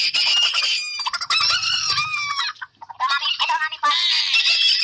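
Roosters crowing, with one long crow about a second in and another near the end.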